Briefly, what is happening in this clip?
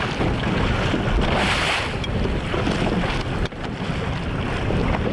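Wind buffeting the microphone over a steady rush of water on the open lake.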